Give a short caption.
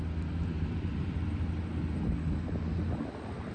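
Heavy diesel truck engine running steadily.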